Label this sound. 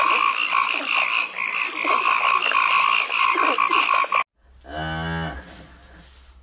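frog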